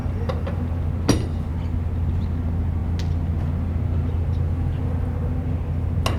大福漁港, Hsiao Liouciou Island - In Port
In the fishing port
Zoom H2n MS +XY